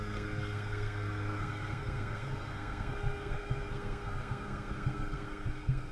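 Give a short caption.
Outboard motor of a small aluminium fishing boat running along the river, heard as a faint, steady engine hum.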